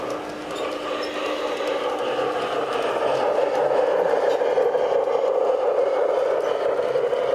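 LGB garden-scale model trains running on outdoor track: a steady rolling and motor noise that grows louder about two and a half seconds in as the train comes close and then holds.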